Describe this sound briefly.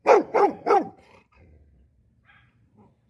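Rottweiler barking: a run of about twenty short barks in quick groups.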